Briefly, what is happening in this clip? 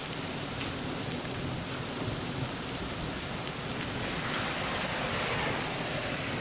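Heavy rain pouring down onto an asphalt road and grass, a dense, steady hiss of rain on the surface.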